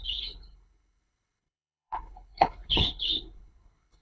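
A small bird chirping: three short high chirps, one near the start and two in quick succession about three seconds in, with a couple of sharp clicks just before the pair.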